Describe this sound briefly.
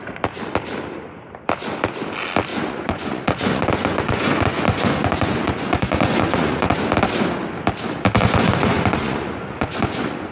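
Aerial fireworks bursting.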